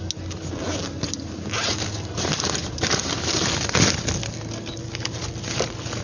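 Irregular rustling and crinkling with small clicks and scrapes: things being handled close to the microphone.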